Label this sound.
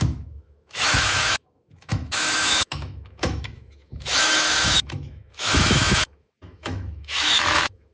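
power drill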